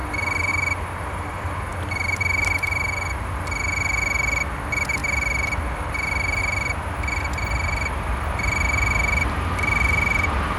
Gewerbepark in Duesseldorf - Lichtenbroich german cicades (or what's that?)